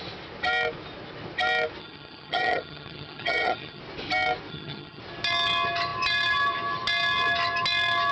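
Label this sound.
train horn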